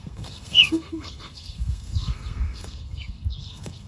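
A swan cygnet gives one loud, sharp high peep about a second in, while small birds chirp faintly and steadily. Low rustling in the middle.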